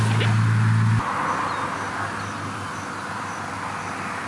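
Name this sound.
insect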